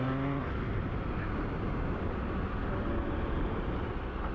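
MV Agusta Superveloce 800's 800cc inline-three engine accelerating, its pitch rising for about half a second before the engine note drops away. Steady wind and road noise from riding fills the rest, with the engine faint beneath it.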